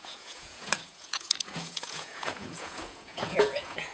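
A horse's hooves knocking a few times on the floor of a horse trailer as the horse is backed out, with a short pitched vocal sound just before the end.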